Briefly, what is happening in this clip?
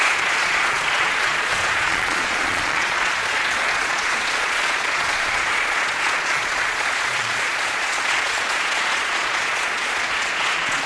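Audience applauding in a hall, breaking out suddenly and holding steady at full strength.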